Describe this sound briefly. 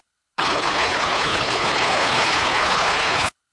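Demolition implosion of a steel boiler structure.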